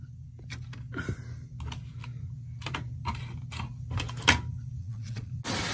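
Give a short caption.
Tyco slot car's small electric motor whirring around the plastic slot track, with an HO-scale toy train running alongside. After a low hum with scattered clicks.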